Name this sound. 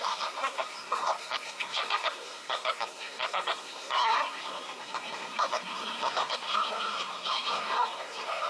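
geese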